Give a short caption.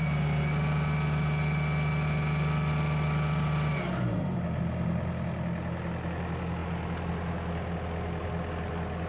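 Volvo EW55 wheeled excavator's engine and drivetrain running with its wheels spinning, a steady mechanical whine over the engine.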